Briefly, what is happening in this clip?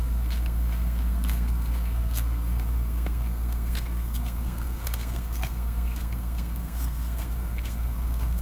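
Close-up chewing and biting of food, with scattered short clicks from a plastic fork against plastic takeout containers, over a steady low hum.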